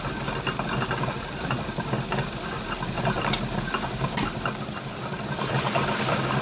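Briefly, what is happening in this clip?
Steam hissing steadily out of the jets of a small home-made brass Heron-type steam engine (aeolipile) heated by a methylated-spirit flame.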